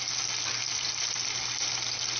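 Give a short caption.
Flour-coated stuffed chicken wings deep-frying in a pot of hot oil: a steady bubbling sizzle thick with fine crackles.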